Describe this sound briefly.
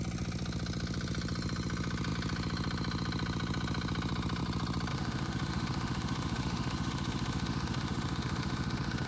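Water pump's small engine running steadily at an unchanging speed.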